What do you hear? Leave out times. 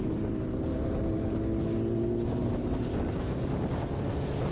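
Kawasaki ZX-10R's inline-four engine running at road speed under heavy wind noise on the microphone.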